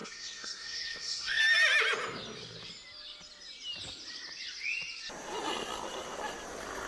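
A horse whinnying once, a loud wavering call about one and a half seconds in that lasts about a second.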